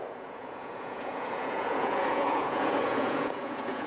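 A Volvo lorry driving past, heard from inside a stopped car: its engine and tyre noise swells over a couple of seconds and is loudest shortly before the end.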